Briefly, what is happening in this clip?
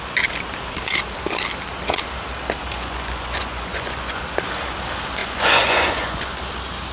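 Hand weeding tool working at weeds in the turf: a scatter of faint, sharp snips and clicks.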